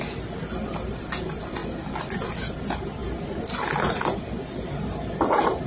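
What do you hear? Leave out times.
Handling a cardboard cigarette pack: a cigarette is pulled out.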